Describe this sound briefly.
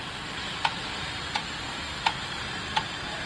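RFID dry-inlay laminating machine running.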